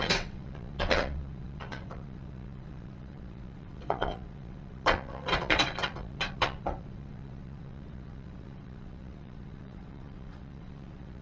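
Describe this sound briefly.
Steel tie-down chains clanking and rattling against the flatbed deck and the reels as the cable reels are chained down.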